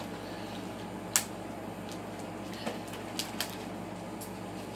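Steady low room hum with a few sharp, light clicks: one clear click about one and a half seconds in, then several fainter ones near the end.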